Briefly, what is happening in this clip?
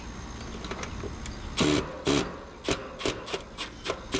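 Hands and tools working on an outdoor air-conditioner condenser cabinet: a steady low hum with a few scattered clicks.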